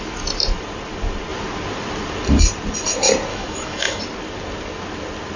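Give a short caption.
A few faint sharp clicks and light clattering taps from a computer mouse being moved and clicked, over low room hiss.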